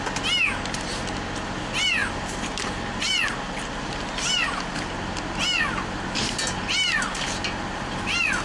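A young kitten trapped in a storm drain meowing over and over: short, high-pitched cries, about one every second or so, eight in all.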